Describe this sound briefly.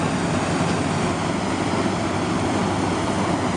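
Crown Sumo rice combine harvester running steadily as it cuts standing rice: a continuous engine hum under the noise of the machinery.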